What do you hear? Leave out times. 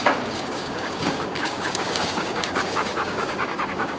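A dog panting.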